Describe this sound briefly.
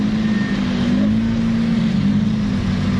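Vehicle engines running in a slow traffic jam, led by a steady low drone from a nearby truck-sized engine.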